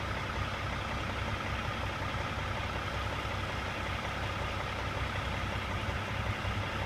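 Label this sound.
machinery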